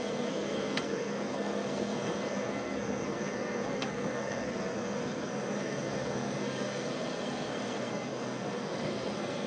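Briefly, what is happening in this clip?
Milling machine motors running: a steady hum.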